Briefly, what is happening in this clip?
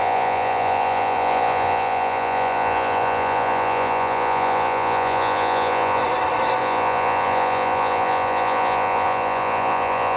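HO scale model diesel locomotives and their freight train running along the track: a steady whine of the small electric motors and gears, with the rolling noise of the wheels on the rails.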